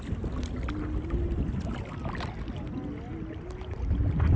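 Shallow seawater sloshing and splashing close to the microphone around people wading with a stingray, with scattered small splash clicks. A low rumble grows louder about three and a half seconds in.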